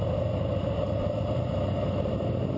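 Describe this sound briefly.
2012 Harley-Davidson Fat Boy Lo's V-twin engine running steadily at a slow cruising pace, heard from the bike itself.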